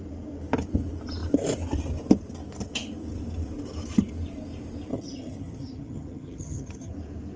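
Scattered clicks and knocks from handling plastic gear-oil bottles while emptying them into a rear differential, heard over a steady low hum. Short high chirps come and go.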